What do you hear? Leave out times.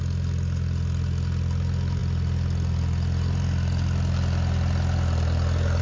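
Tractor engine running steadily.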